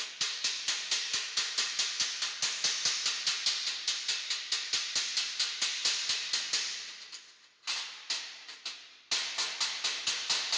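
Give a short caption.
Chipping hammer striking the slag off a fresh arc-weld bead on steel plate.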